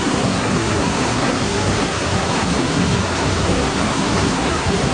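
Steady rushing of a fast-flowing, muddy stream, one even wash of water noise.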